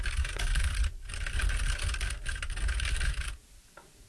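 Rapid, irregular typing on a computer keyboard, a quick run of keystrokes that stops about three and a half seconds in.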